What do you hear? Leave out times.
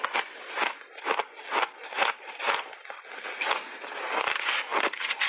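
Close-up crunching of refrozen shaved ice being chewed in big mouthfuls.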